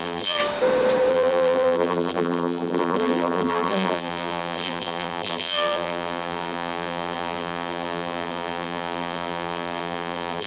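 A scale-model traction lift's DC motor and worm-gear sheave run for about three and a half seconds, starting after sharp relay clicks and stopping abruptly, as the car travels up a floor and arrives. Another sharp click with a brief tone comes about five and a half seconds in, and a steady hum runs underneath.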